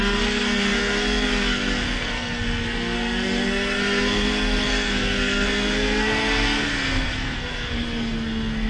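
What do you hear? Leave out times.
Arctic Cat snowmobile engine running on the move, with the hiss of track and wind.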